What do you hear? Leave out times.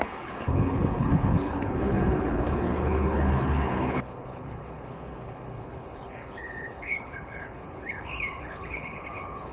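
Outdoor ambience in several short pieces joined by abrupt cuts.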